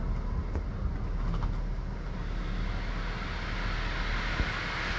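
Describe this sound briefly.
Steam locomotive 3801 standing at the platform with a low rumble.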